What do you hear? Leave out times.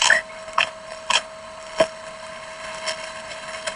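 Needle-nose pliers clicking against a small metal jump ring while it is opened and fitted to a pendant.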